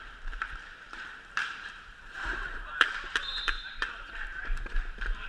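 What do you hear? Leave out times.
Roller hockey play heard from a skater's helmet: skate wheels rolling on the sport-court floor, with many sharp clacks of sticks and puck.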